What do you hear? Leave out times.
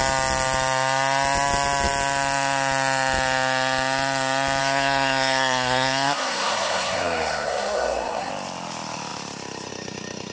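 Stihl 070 two-stroke chainsaw ripping lengthwise through a log at full throttle, its engine note steady under load.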